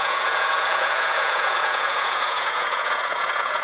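Option-O Lagom P64 flat-burr grinder with 64 mm SSP multipurpose burrs grinding a dose of coffee beans at an espresso setting: a steady, even grinding hiss with no whine or screech, cutting off near the end.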